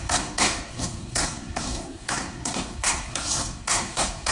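Metal spoon scraping and stirring cooked barnyard millet (samak) and sugar in a stainless steel kadai, in quick regular strokes about three a second.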